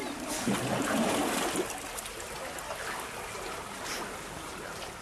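Small sea waves washing and splashing against shoreline rocks, with a louder cluster of splashes about a second in, then a quieter trickling wash as the water drains back.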